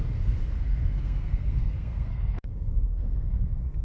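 Low, steady rumble of a car driving over a rough, potholed road, heard from inside the cabin. About two-thirds of the way through the sound drops out for an instant, then the rumble resumes.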